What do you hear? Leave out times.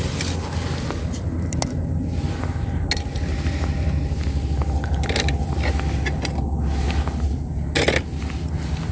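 Small sharp clicks and scrapes as hot-glued model figures and their glue blobs are picked off a platform board by hand, scattered irregularly over a steady low rumble.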